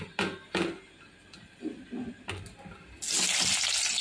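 Three sharp knocks near the start, then about three seconds in a loud sizzling starts suddenly: chopped onion frying in hot oil in a kadai.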